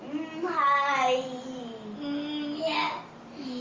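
A young child singing without clear words, holding several notes and sliding between them.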